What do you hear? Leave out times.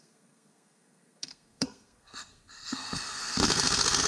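Earthquake impact wrench on a bolt in a trailer's brake drum hub: a few small clicks and a knock as the socket is fitted.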